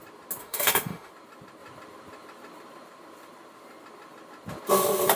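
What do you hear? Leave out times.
Scissors snipping fabric in light clicks.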